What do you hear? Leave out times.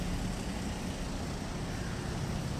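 Steady urban traffic noise with a low hum underneath and no distinct events.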